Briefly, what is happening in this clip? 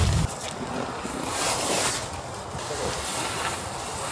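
Wind rumbling on the microphone over the rustle and scrape of a large padded nylon bag being pulled from a car boot and dragged across a wooden deck.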